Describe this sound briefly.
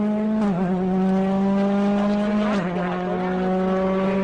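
Ford Fiesta RRC rally car's turbocharged 1.6-litre four-cylinder engine at racing pace: the note falls as it brakes and downshifts for a corner, with a few sharp cracks.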